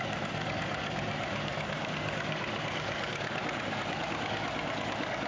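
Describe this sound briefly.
Engines of old farm tractors running at low speed as they drive past one after another, steady and continuous.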